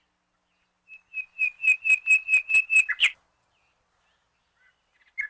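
Bird chirping: a run of about nine quick repeated high notes, getting louder and ending in a falling note, then a second burst of chirps near the end.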